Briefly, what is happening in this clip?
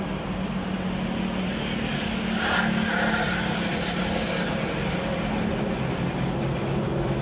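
A motor running steadily in a low, even hum.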